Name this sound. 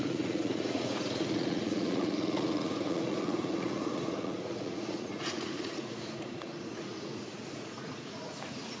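engine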